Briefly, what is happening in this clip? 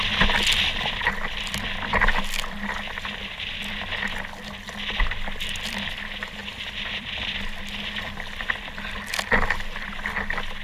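Kayak on rough water: paddle strokes and waves splashing against the hull in irregular swells, with sharp knocks now and then.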